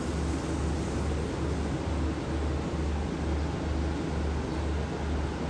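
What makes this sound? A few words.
train diesel engine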